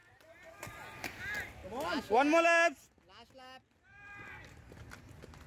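Voices calling out at a roller-skating race. One loud, drawn-out shout comes about one and a half seconds in and a fainter call about a second later, with quieter voices toward the end.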